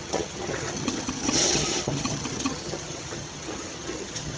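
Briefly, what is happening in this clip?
A burning ballerina flat shoe crackling quietly as its flames burn.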